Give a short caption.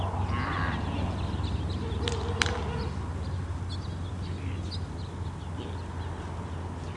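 Outdoor ambience: scattered short, high bird chirps over a steady low hum.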